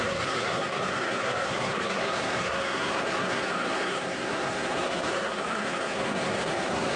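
A pack of winged sprint cars racing on a dirt oval. Several high-revving engines run together, their pitch wavering up and down as the cars go through the turns.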